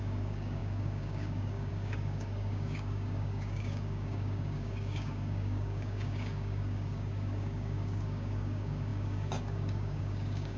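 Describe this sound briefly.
Refrigeration unit of an ice roll cold-plate machine humming steadily. Scattered clicks and scrapes of metal spatulas on the frozen steel plate come through as the ice cream is scored and rolled.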